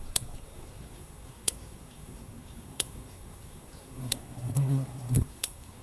Folkhögskolevägen, Nyland, Sverige - Electrical fence
Electrical fence and insects and birds.
Norrland, Sverige, 5 September 2020, ~15:00